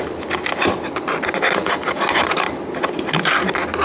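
Rapid, irregular clicks and scrapes of a Hugerock rugged tablet being handled and seated in its metal mounting bracket.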